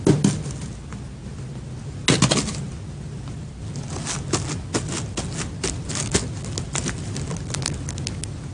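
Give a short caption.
Plastic toy figures and pieces being handled and set down on a hard surface.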